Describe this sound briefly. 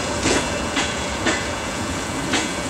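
EP1M electric locomotive passing with a steady whine.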